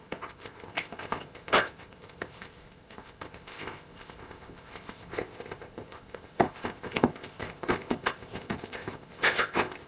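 Plastic retaining clips of a 2020 Toyota Tacoma's front bumper cover snapping into place as the cover is pressed back on: a run of irregular sharp clicks and pops. One loud snap comes about one and a half seconds in, and a dense cluster comes near the end.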